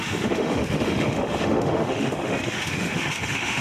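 Steady wind rush on the microphone over a running vehicle engine, recorded from a vehicle moving at speed beside racing bullock carts.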